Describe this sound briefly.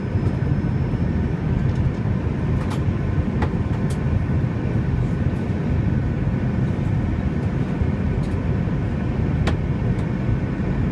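Airbus A321 cabin noise heard from a window seat by the wing: the steady rumble of the jet engines and airflow, with a few steady high tones over it and occasional faint clicks.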